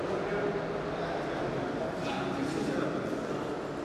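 Several people talking at once: indistinct conversation and chatter, with no one voice standing out.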